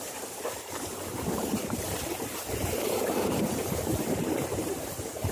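Wind buffeting the microphone and the sea washing against the rock shore, with scattered scuffs and knocks from footsteps and handling on the rock; the noise swells about halfway through.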